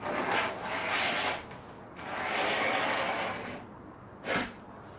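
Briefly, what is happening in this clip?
A razor knife scoring a sheet of Formica laminate along a metal straightedge.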